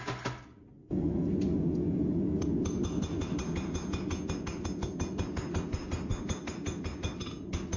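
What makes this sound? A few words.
power hammer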